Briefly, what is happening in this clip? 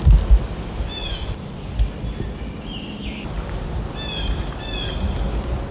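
A songbird sings three short phrases of quick falling chirps, with a single whistled note between them, over quiet woodland background.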